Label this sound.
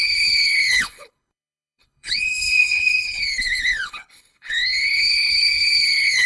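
scream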